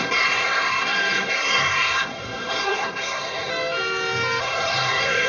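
Fire engines' two-tone sirens wailing, the pitch stepping back and forth between two notes roughly every half second, with more than one siren sounding at once and out of step.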